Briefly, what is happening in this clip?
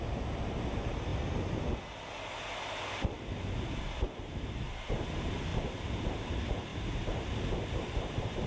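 General Electric J79 jet engine of a jet-powered semi truck running loud, a dense rushing noise.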